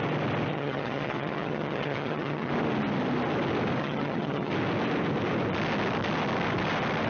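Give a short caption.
Propeller aircraft engine drone under a loud, steady rushing noise.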